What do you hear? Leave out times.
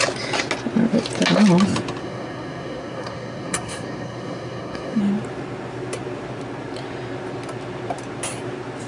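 Thin metal cutting dies clicking and clinking as they are handled and laid on a cutting plate, with cardstock shuffling and scattered taps.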